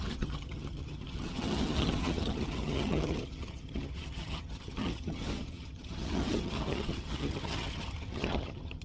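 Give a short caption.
A boat's engine running steadily with a low drone, with crinkling plastic bags and shifting ice coming and going on top as bags are handled in a cooler.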